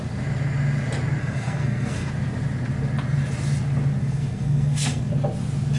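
A person breathing out through a handheld spirometer's mouthpiece, a faint breathy hiss, over a steady low hum; a brief sharp sound near the end.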